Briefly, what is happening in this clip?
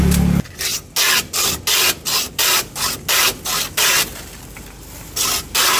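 A block of ice pushed by hand back and forth over the blade of a wooden ice-shaving box, scraping off shaved ice in quick rasping strokes.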